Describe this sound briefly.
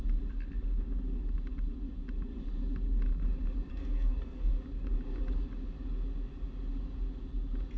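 Cockpit noise of a G103 Twin Astir glider on an aerotow take-off: a loud, continuous low rumble with many short knocks as the wheel runs over the grass strip.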